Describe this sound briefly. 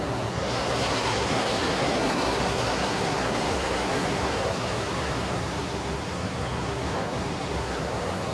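Small waves breaking and washing up on a sandy beach.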